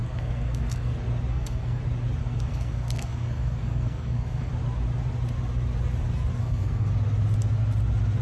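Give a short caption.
A steady low machine hum, with scattered small clicks and crunches of grilled shrimp being peeled by hand and eaten.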